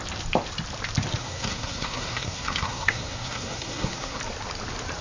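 Battered chicken pieces being added to hot oil in a large wok, the oil sizzling steadily with many scattered crackles and pops.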